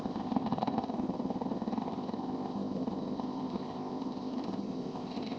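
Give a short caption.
Aircraft engines running at an airfield, a continuous steady mechanical drone from a helicopter and a light propeller plane, with no distinct impacts.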